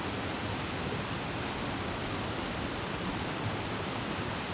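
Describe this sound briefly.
A small stream rushing steadily over rocks, with a constant high hiss above it.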